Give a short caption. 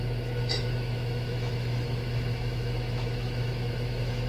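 Smeg convection oven's fan running at baking temperature, a steady low hum.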